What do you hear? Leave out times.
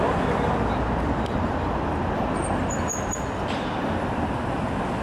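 City street traffic: a steady wash of road noise and engine hum from passing cars and taxis.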